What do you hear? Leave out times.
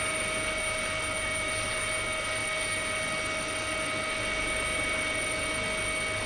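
AgustaWestland AW139 helicopter heard from inside the cabin in flight: steady rotor and turbine din with a constant high whine from the drivetrain.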